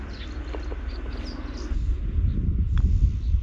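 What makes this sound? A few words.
wind noise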